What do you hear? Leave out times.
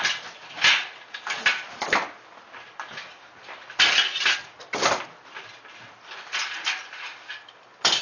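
Locking clamps being snapped open and pulled off the freshly soldered seam of a copper cone, giving irregular sharp metallic clanks and clicks as the clamp jaws release and knock against the copper sheet and the bench.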